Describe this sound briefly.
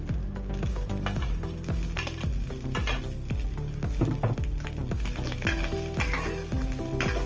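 Meatballs, sausage slices and chilies sizzling in a wok as a spatula stir-fries them, with frequent scrapes and taps of the spatula against the pan.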